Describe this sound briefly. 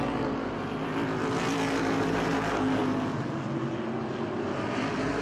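Several oval-track race car engines running at racing speed around a short oval.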